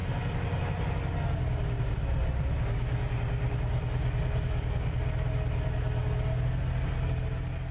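New Holland farm tractor's diesel engine running steadily under load as it pulls a plough through the soil. The sound fades away near the end.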